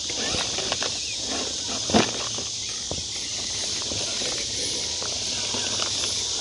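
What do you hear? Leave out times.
Steady high-pitched chorus of night insects, with scattered clicks and knocks.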